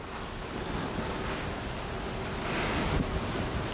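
Steady rushing room noise in a lecture hall, with no voice over it, growing a little louder in the second half.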